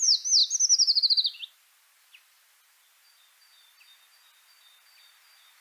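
A songbird singing one fast trill of high notes that steps down in pitch and ends about one and a half seconds in. It is followed by a single faint chirp and then faint, thin, high notes from a more distant bird.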